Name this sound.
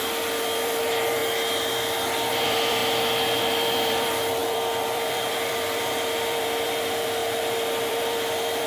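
vacuum cleaner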